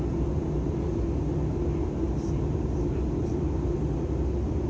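Steady jet-engine and airflow rumble inside the cabin of an Airbus A320-family airliner in flight, with a constant low hum under an even roar.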